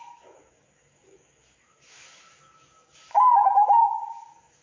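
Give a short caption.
Zebra dove (perkutut) singing.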